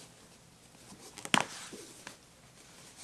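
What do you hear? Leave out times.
Rustling, with scattered light clicks and knocks, as a new leather hiking boot is pulled on and its laces are drawn through the boot's metal lace hooks and tightened.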